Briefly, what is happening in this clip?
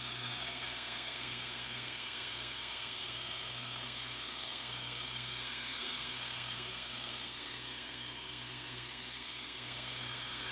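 Belt grinder running steadily while a CPM 15V steel knife blade is flat-ground against the abrasive belt, a constant motor hum under the hiss of steel on the belt.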